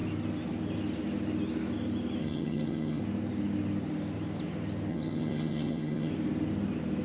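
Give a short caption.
A motor hums steadily at an even pitch.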